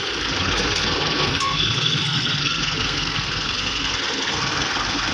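A van's engine running steadily at low speed, heard from inside the cab, along with road and cabin rattle.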